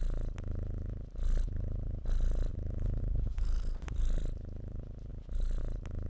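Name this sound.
cat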